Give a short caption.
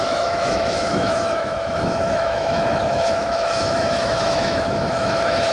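Drone with full payload flying, its motors and propellers making a steady whining hum over rushing noise.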